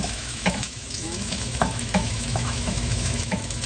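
Garlic sizzling in a little cooking oil in a frying pan, being cooked to a light golden brown. A steady hiss runs throughout, with irregular clicks of a utensil stirring against the pan every half second or so.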